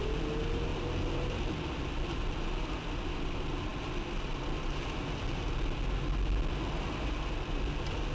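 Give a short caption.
Car engine and road noise heard from inside the cabin while driving.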